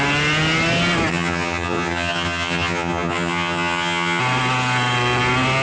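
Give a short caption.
Racing kart engine revving hard and easing off again and again.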